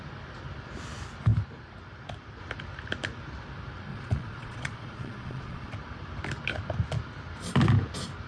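Scattered light clicks and taps of a hard plastic phone case being pried off a phone and set down on a desk, with a dull knock about one and a half seconds in and a cluster of taps near the end.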